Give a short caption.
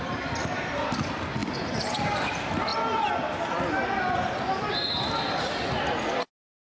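Live game sound of a basketball game in a large gym: a ball bouncing on the hardwood court amid indistinct voices of players and spectators.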